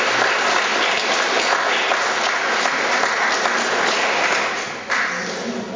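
Audience of children applauding, the clapping dipping about five seconds in, then picking up briefly and fading near the end.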